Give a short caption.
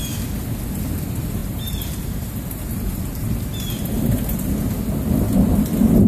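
Thunder rolling over steady rain from a thunderstorm moving away.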